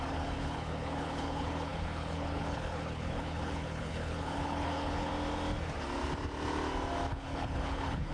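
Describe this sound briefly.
KTM 890 Adventure's parallel-twin engine under way.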